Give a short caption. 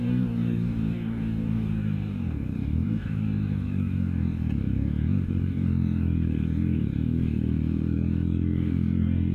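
Triumph Trident 660's inline three-cylinder engine through an aftermarket Orion exhaust, cruising at low revs.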